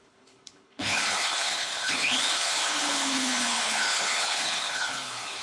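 RotoZip Rebel spiral saw motor, with no wheel fitted in its collet, switched on with a high whine about a second in; the pitch rises briefly, then falls steadily for a few seconds as the motor winds down, and the sound drops off near the end.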